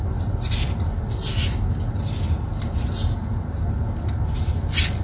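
Small metal nail clippers snipping a kitten's claws: scattered faint clicks over a low steady hum.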